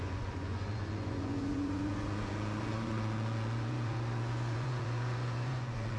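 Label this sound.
car engine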